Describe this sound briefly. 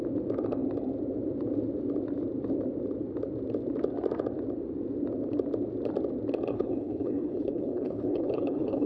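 Steady drone of a car's engine and tyres heard from inside the cabin while driving at road speed, with small clicks and rattles throughout.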